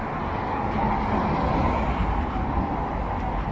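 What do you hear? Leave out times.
City street traffic.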